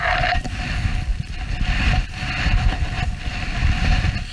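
Wind buffeting the action camera's microphone: an uneven low rumble, with a brief rustle about half a second in.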